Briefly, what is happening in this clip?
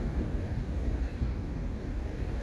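Steady wind noise on the microphone over the wash of small sea waves against shore rocks.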